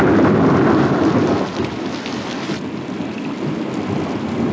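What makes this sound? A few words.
thunderstorm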